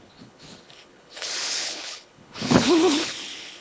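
A person's breathy exhale, then, about two and a half seconds in, a short moan whose pitch quavers up and down.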